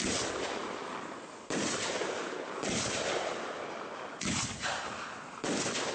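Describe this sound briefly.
Aerial fireworks display: shells bursting loudly one after another, each bang trailing off in a long echo.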